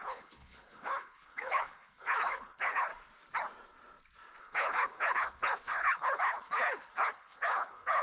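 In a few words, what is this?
dog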